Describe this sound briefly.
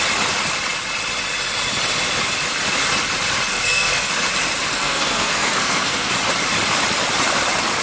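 Steady helicopter cabin noise.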